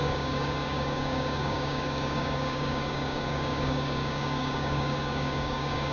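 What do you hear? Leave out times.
Steady electrical mains hum over a hiss.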